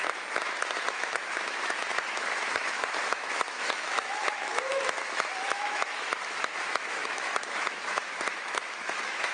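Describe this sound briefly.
Audience applauding steadily, a sustained ovation.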